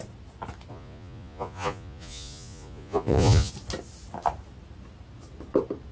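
Boxes of 5.25-inch floppy disks being handled on a wooden floor: scattered light taps and knocks, a brief sliding rustle a little past one and a half seconds in, and the loudest clatter about three seconds in.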